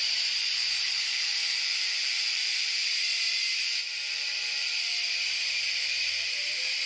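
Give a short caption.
Corded electric drill running continuously as it bores into the wall at a bracket beside a window frame.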